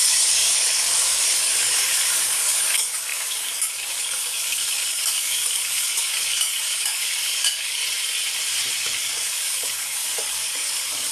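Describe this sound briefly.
Sweet and sour sauce sizzling in a hot wok with sautéed vegetables.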